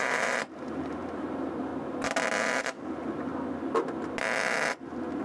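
MIG welder crackling in three short bursts, each under a second long, as steel is welded into a rusty car wheel arch.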